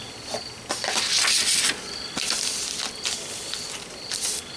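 Rustling of a paper sheet and plastic parts bags being handled on a table, with a few light clicks and taps of small metal parts, the busiest rustle about a second in.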